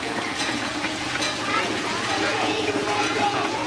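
Indistinct chatter of children and adults, with water splashing in a play trough and a few light knocks of plastic pieces being moved.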